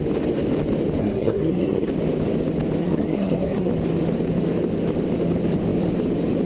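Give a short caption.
A vehicle running at a steady cruising speed: a constant engine drone holding one pitch, over a loud low rumble of road noise.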